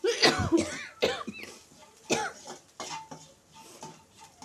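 A person coughing and clearing their throat, about four short coughs spread over a few seconds, the first the loudest.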